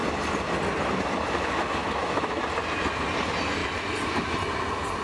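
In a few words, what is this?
train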